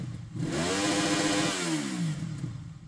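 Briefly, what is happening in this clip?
Honda VFR800X Crossrunner's V4 engine revved in quick repeated throttle blips, each rising sharply and falling back toward idle, through a Dominator ST slip-on silencer.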